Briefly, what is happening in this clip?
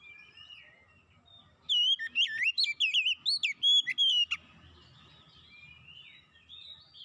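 Oriental magpie-robin singing.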